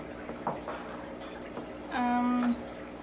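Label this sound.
laughter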